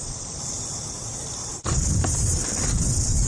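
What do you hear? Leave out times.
Steady, high-pitched insect chorus.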